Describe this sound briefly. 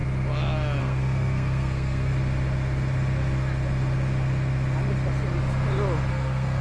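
Engine of a small local passenger ferry running under way, a loud, steady low drone with an even hum.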